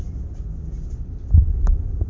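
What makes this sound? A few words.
room noise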